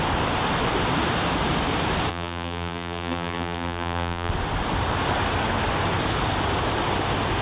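Steady wind blowing, an even rushing hiss that holds at one level throughout.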